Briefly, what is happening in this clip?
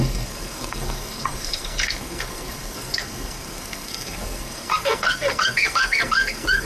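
Wet hands working a plastic ventilation-fan impeller in soapy water.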